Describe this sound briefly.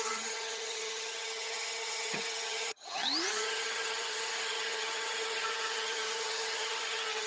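Handheld trim router running at high speed and cutting wood, a steady high whine that sags slightly in pitch as the bit takes the wood.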